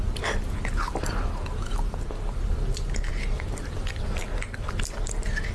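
Close-up mouth sounds of a person eating cake and its decorations: sharp clicky bites and chewing, growing dense from about halfway in, over a steady low rumble.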